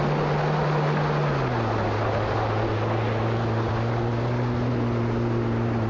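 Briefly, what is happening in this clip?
Kawasaki SX-R 1500 stand-up jet ski's four-cylinder four-stroke engine running under way with a heavy rush of wind and water.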